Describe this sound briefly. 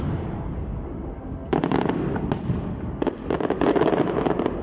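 Aerial fireworks display.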